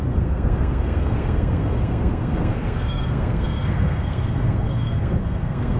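Steady road traffic of motor scooters and cars passing in a continuous low rumble. A little past the middle come four short, high, evenly spaced beeps.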